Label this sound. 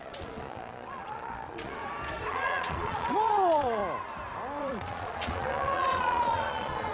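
kendo match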